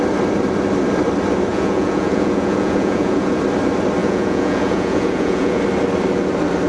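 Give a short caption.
Vehicle engine running steadily under way, heard from inside the vehicle.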